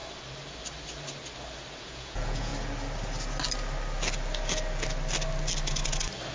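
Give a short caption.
Small pointed scissors snipping wool fibres.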